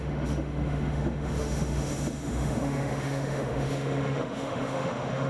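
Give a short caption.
Diesel passenger train running past and away along the track.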